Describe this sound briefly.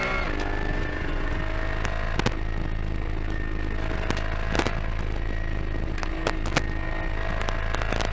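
Porsche Cayman GT4 Clubsport's naturally aspirated flat-six at full throttle, heard from inside the cockpit.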